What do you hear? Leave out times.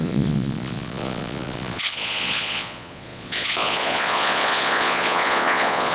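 Applause from the people in the room, a dense crackle of many hands clapping.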